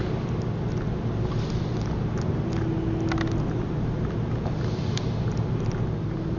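Steady low mechanical rumble with a hum that fades in and out, and a few faint clicks.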